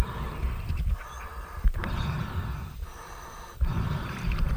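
Water sloshing and bubbling around a diver's camera held at the waterline beside a boat hull. It comes as deep, rumbling surges about a second long, with brief breaks between them.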